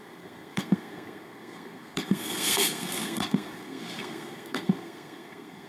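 Computer pointer clicks: four clicks spaced about a second or more apart, each heard as a quick double tick of button press and release, and a soft rustle between the second and third.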